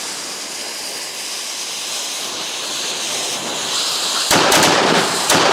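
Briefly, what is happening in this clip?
Miniature multiple rocket launcher firing a salvo of small fuse-lit rockets: a continuous hissing rush of rocket motors broken by loud sharp cracks.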